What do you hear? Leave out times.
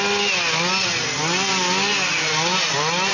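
Two-stroke chainsaw running at the top of a coconut palm, its engine pitch rising and falling over and over as it revs and works into the trunk.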